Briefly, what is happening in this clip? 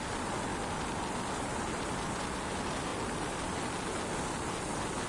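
Steady rush of a passenger train running at speed, heard from an open carriage window: wheels rolling on the rails mixed with air buffeting the microphone, loud and even throughout.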